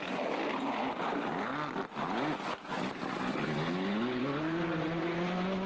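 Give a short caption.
Ford Escort Cosworth Group A rally cars' turbocharged engines revving hard past the spectators in several short clips.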